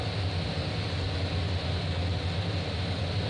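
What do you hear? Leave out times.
Ventilation vent running: a steady low drone with an airy hiss above it.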